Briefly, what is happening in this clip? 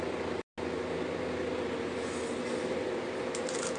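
A 3x3 Rubik's cube being turned by hand.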